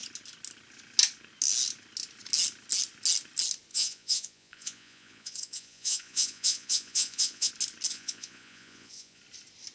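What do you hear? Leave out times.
Ratchet wrench clicking in quick runs as a thread chaser is worked in and out of a 3/8-16 tapped bolt hole in the engine block, cleaning the threads.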